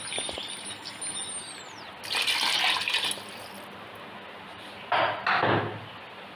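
Water poured from a plastic measuring cup into a rice cooker pot of rice, splashing, with a louder splash about two and a half seconds in. Two short knocks follow about five seconds in.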